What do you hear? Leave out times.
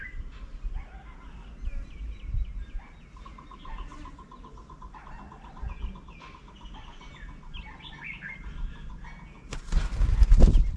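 Several small birds chirping and calling.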